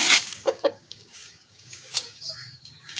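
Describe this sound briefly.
Aseel chickens clucking, with scattered knocks and handling noises.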